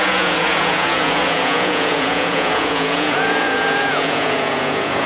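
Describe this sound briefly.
Dirt super late model race cars' V8 engines running loudly at racing speed. Several engines are heard at once, their pitches wavering up and down as the cars power through the turns.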